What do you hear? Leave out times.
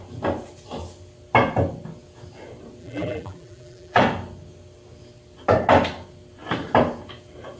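Irregular metallic clinks and knocks of hand tools and steel parts being handled on a John Deere 4720 compact tractor's front axle at the wheel spindle, a dozen or so short sharp hits with brief ringing, over a faint steady hum.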